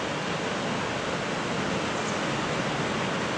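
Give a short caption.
Steady rushing of a tall waterfall plunging down a rock face into its pool.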